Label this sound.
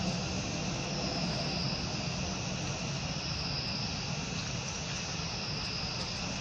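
insects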